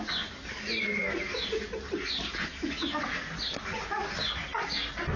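A puppy whimpering in short, high, falling squeaks, a few a second. There is a sharp click about three and a half seconds in and a low thump near the end.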